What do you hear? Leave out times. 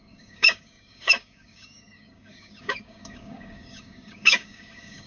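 Peregrine falcon chicks giving short, high, thin begging chirps in quick clusters while being fed. Many sharp clicks and taps run through it, and a faint steady hum lies underneath.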